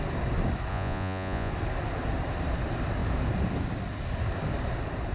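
Steady rush of water pumped up the slope of a FlowRider surf simulator, with wind buffeting the microphone.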